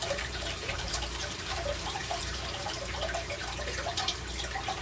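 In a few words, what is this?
water drip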